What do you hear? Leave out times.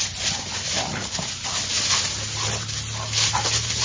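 Bulldogge puppies and shepherd dogs play-fighting.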